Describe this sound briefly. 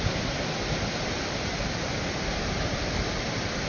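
Mountain stream rushing steadily over rocks and a small cascade into a pool.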